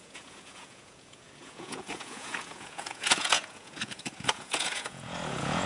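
Dry brush branches snapping and cracking in a scattered run of sharp cracks as a dirt bike pushes through bushes. Near the end, a dirt bike engine comes in and rises in revs.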